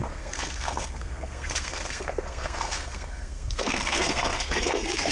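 Boots wading through shallow swamp water, a splash and slosh with each step, the splashing getting louder and quicker about two-thirds of the way through.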